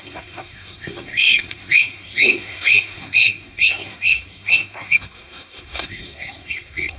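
A bird calling close by: a quick series of short, arched, high notes about two a second, loud at first and then fading away.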